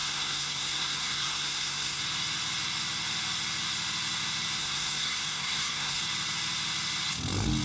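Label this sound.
diesel engine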